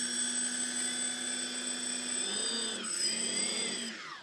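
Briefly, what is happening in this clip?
Hexacopter's brushless outrunner motors spinning without propellers under radio throttle, a steady high whine.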